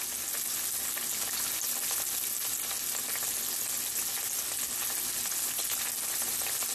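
Flour-and-semolina-coated fish fillets shallow-frying in hot oil in a pan: a steady sizzle with fine crackling as the first side cooks undisturbed before it is turned.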